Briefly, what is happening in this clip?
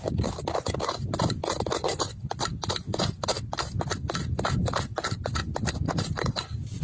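A metal hand tool picking and scraping at packed dirt and stone: a fast run of sharp clicking taps with gritty scraping between them.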